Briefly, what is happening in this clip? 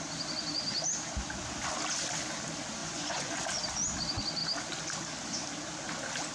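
Hands splashing and groping in a shallow rocky stream, in several separate splashes, with a few short high chirps.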